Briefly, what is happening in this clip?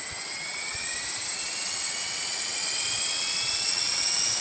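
Align T-Rex 450 Pro electric RC helicopter with a five-bladed rotor head spooling up.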